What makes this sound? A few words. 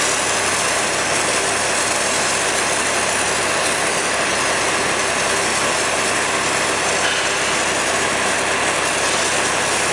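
machinery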